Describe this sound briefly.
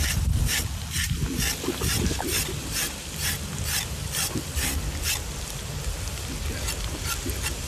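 A carrot being cut up by hand.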